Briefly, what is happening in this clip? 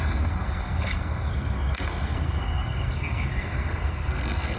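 Outdoor ambience beside still water: a steady low wind rumble on the microphone, scattered faint chirps, and two sharp clicks.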